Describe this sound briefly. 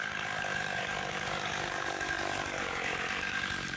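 Two-stroke chainsaw at full throttle, cutting through the trunk in a felling cut.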